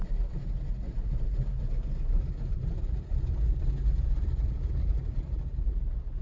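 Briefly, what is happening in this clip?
Automatic car wash heard from inside the car's cabin.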